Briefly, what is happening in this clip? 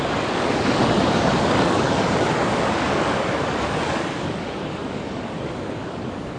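Sea waves washing.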